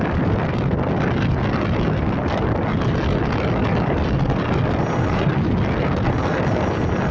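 Steady rush of wind buffeting the microphone from a moving vehicle, with the vehicle's low running rumble underneath.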